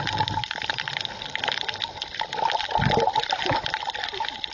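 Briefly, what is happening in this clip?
Underwater water noise picked up by a camera housing just below the surface.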